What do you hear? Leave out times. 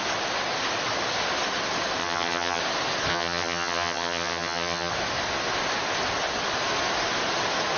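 Heavy rain pouring steadily onto palm foliage, an even, unbroken hiss.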